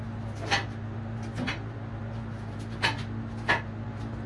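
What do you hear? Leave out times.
Steel frame parts and clamps being set into a steel welding fixture table: irregular sharp metal clanks and clicks, over a steady low shop hum.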